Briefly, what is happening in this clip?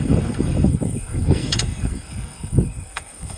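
Steady, high-pitched chorus of insects, with irregular knocks, scrapes and rustles as a leopard wrestles a nyala carcass on a fallen tree.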